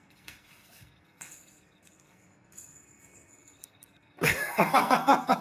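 A few faint, light taps as a cat plays with a feather wand toy on a wooden floor, under a faint high insect-like trill. About four seconds in, a man's voice starts loudly.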